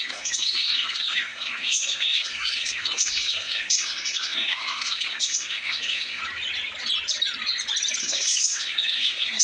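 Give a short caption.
A cageful of budgerigars chattering and chirping all at once, a dense, unbroken stream of many overlapping high chirps.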